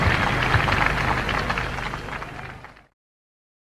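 Crowd applause with a fine crackle, fading out and cutting off about three seconds in.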